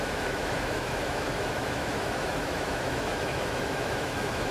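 Steady rush of engine and airflow noise inside a C-17 Globemaster III's cockpit in flight, with a thin steady whine above it.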